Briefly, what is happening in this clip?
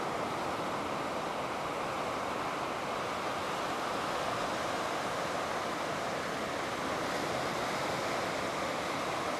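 Atlantic surf breaking and washing up a sandy beach: a steady rush of water with gentle swells as each wave comes in.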